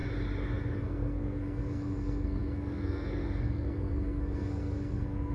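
A ladle stirring thick egg-roast gravy in a stainless steel pot, over a steady low hum and rumble.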